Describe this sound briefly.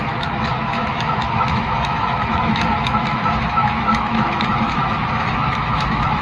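OO gauge model freight train of box wagons rolling slowly along the track: a steady running hum with frequent light clicks of the wheels over the rail joints.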